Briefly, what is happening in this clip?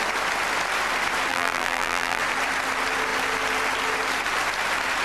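Large theatre audience applauding, a steady, sustained clapping that holds at an even level throughout.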